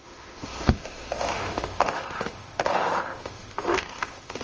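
Rustling handling noise with a few light knocks, from small plastic toys and the camera being moved about at close range.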